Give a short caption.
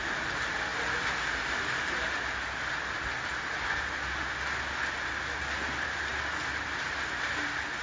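Rain falling on a corrugated metal roof, a steady hiss.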